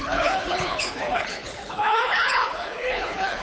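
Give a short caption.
Volleyball being struck again and again in a rally, sharp hits that echo in a large indoor hall, under shouting voices from players and crowd.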